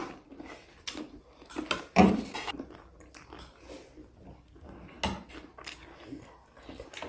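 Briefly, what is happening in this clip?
Metal spoons clinking and scraping on plates of chatpatte, with chewing and crunching of food between the clicks.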